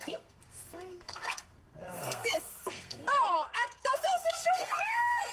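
Plates clinking against each other as they are picked up and stacked for carrying. About one and a half seconds in, voices take over with drawn-out rising and falling calls that grow louder toward the end.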